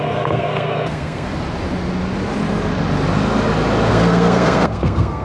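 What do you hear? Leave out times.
Road traffic.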